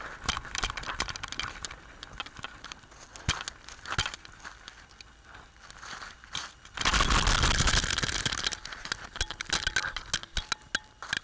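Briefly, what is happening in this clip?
Rubbing and knocking noise from a camera worn by a moving dog: a dense run of sharp clicks, crackles and rattles.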